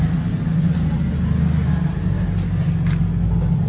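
Nissan Cima F50's 4.5-litre V8 running at low revs through an IMPUL aftermarket exhaust as the car pulls slowly away. A steady low exhaust note.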